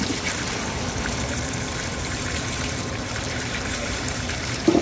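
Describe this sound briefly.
Water pouring and trickling from a plastic bucket into another bucket, a steady splashing that goes on with changes in character.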